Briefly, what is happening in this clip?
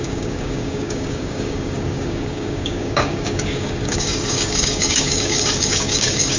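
Wire whisk beating cheese sauce in a stainless steel pot.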